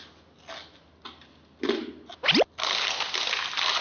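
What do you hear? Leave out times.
Crunchy snack being chewed close to the microphone, in crackly bites.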